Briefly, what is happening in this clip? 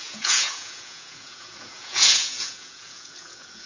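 Wooden spoon stirring minced chicken and tomato purée in a stainless steel pan, with irregular scrapes and knocks against the pan's metal sides and bottom.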